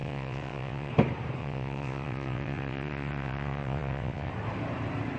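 Steady low rumble of a running motor or vehicle traffic, with one sharp click about a second in.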